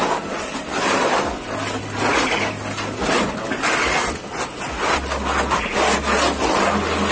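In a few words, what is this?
scraper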